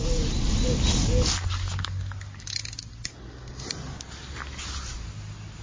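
Rustling and crackling in grass and dry leaves, broken by several sharp clicks. A steady hiss fades out about one and a half seconds in, leaving quieter rustles.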